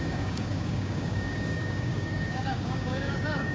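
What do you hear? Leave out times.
Helicopter engine and rotor noise heard from inside the cabin in flight: a loud, steady drone with a constant high-pitched whine over it.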